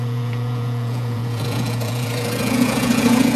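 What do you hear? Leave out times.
Wood lathe turning a bowl blank.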